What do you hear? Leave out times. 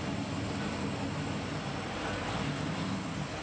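LS V8 engine of a swapped Oldsmobile 442 running as the car rolls along.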